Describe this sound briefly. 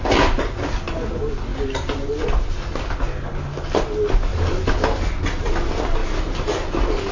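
Trading-card packs and cards being handled: rustling and sharp clicks.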